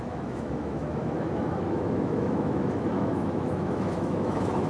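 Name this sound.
bus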